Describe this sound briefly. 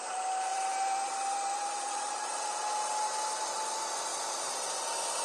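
Sound-decoder recording of a BR216 diesel-hydraulic locomotive engine working under power, played through the model's small onboard speaker.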